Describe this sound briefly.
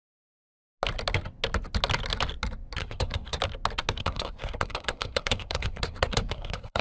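Computer keyboard typing: quick runs of keystroke clicks.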